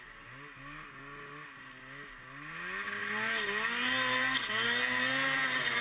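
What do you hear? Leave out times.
Snowmobile engines revving up and down under load as sleds climb a steep snow chute.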